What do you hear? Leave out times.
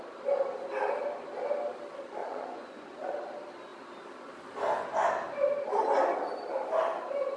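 Dogs in a shelter kennel block barking and yipping, with some whimpering between barks.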